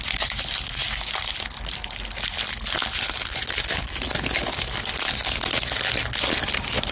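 Wax-paper wrapper of a 1992 Topps baseball card pack crinkling and tearing as it is peeled open by hand, in quick irregular crackles that stop a little past six and a half seconds in.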